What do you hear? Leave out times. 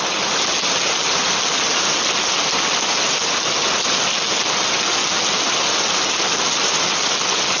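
Heavy rain falling steadily: an even, unbroken hiss with faint scattered ticks of individual drops.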